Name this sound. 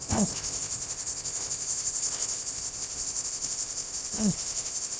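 cicada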